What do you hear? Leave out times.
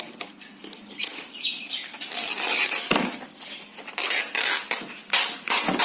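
Painted canvas being cut and ripped off a wooden stretcher frame: a run of rough tearing and scraping strokes, with small clicks and knocks between them.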